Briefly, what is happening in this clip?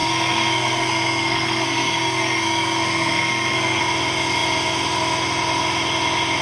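Electric motor running steadily under load, spinning a wooden disc fitted with magnets past a copper pipe coil: a constant hum with several steady tones.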